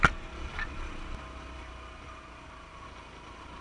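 Off-road motorbike running on a dirt trail, heard from a camera mounted on the bike or rider as a steady low rumble that slowly fades. A sharp knock sounds just after the start, with a smaller one about a second in.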